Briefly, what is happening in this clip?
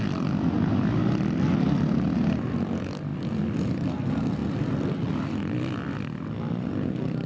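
Motocross bike engines revving hard, several at once, a buzzing drone with wavering pitch.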